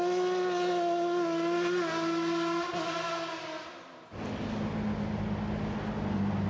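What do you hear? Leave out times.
Rally car passing at full throttle on a gravel stage.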